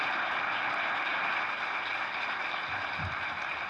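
Audience applauding, loudest at the start and easing slightly toward the end.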